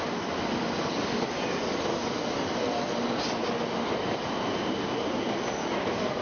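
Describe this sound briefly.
700 series Shinkansen train departing, its cars rolling past with a steady running noise and a faint hum.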